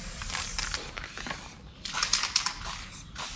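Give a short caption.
Aerosol spray paint can hissing as paint is sprayed.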